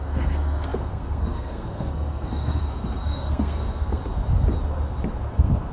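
Footsteps on a footbridge walkway, faint irregular knocks at a walking pace, over a low steady rumble.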